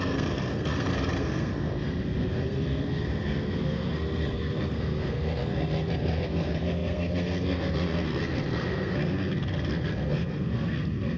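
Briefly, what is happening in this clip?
Off-road dirt bike engines running, several at once, with pitch rising and falling as the throttles are worked.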